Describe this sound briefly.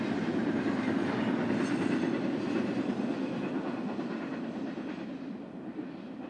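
Double-stack intermodal freight train's container well cars rolling past, steel wheels clicking over the rails with a steady rumble.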